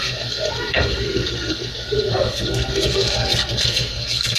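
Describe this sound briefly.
Sauce simmering in a metal wok, with faint bubbling.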